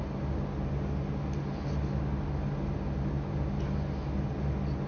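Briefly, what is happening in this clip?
Steady low background hum.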